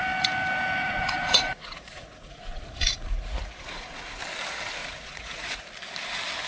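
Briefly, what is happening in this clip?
Small battery air pump (Flexitail Tiny Pump) whining steadily as it inflates a sleeping mat, its pitch stepping up slightly as the mat fills.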